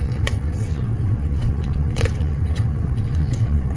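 Steady low background hum with a couple of faint clicks.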